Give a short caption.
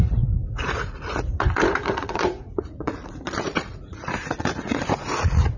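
Cardboard packet of slate pencils being torn open and handled, with repeated scratchy rustles and sharp clicks as the slate pencils are taken out and set down on a plate.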